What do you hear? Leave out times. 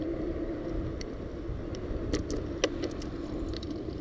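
Steady wind and road rumble on an action camera's microphone as a bicycle rolls along a street.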